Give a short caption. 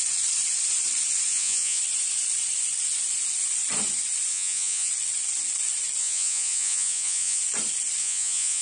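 Butter sizzling steadily in a hot aluminium pan as burger buns toast in it.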